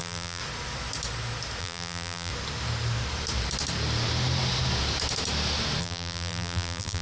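Computer mouse buttons clicking in short clusters of two to four clicks, over a steady low hum.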